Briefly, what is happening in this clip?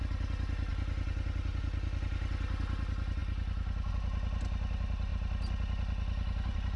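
Polaris Scrambler XP 1000 ATV engine idling steadily.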